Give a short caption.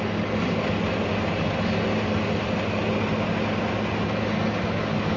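A steady low mechanical hum over a constant hiss, unchanging throughout.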